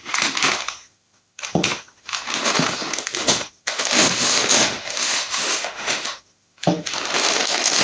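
Plastic packaging crinkling in irregular bursts as a plastic courier mailer is handled and a backpack in a clear plastic wrapper is pulled out of it, broken twice by abrupt silent gaps.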